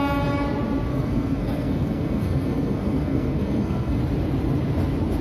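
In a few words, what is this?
train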